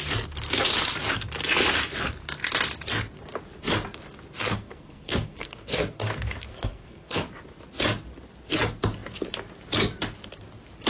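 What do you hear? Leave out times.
White fluffy slime being pressed and squished by hand, its trapped air popping and crackling in a run of loud squelches.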